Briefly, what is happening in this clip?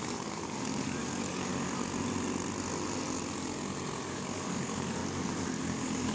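Several microstock race cars' small engines running together as the cars race around a short oval, a steady drone whose pitch rises and falls as the cars pass and swap places.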